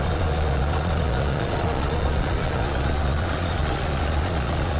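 Kubota DC-93 combine harvester's diesel engine running steadily with an even low hum as the machine creeps forward on its rubber tracks.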